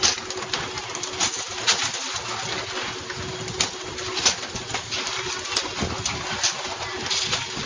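Fish thudding onto a boat's deck and flapping, in irregular knocks about one or two a second, over the steady hiss of the boat's wake and a faint steady hum.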